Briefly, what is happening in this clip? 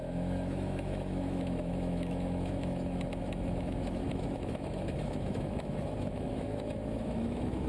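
Polaris RZR side-by-side's engine running under load as it drives over and up sand dunes.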